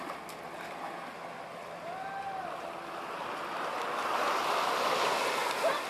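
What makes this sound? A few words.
waves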